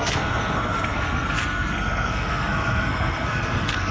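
Volkswagen Cabrio's four-cylinder engine idling with a steady low rumble. Three light clicks come through, one shortly after the start, one about halfway and one near the end.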